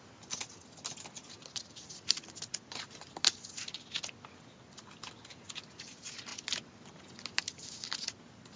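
Photocards being slid into the pockets of a plastic binder sleeve page: faint, scattered crinkles and light clicks of card against plastic, with one sharp click right at the start.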